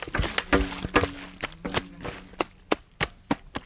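A series of sharp, irregular knocks and clatters, about a dozen over a few seconds.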